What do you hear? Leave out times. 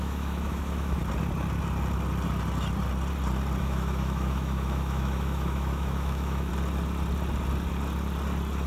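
Motorcycle engine running at a steady, even speed while riding along a road.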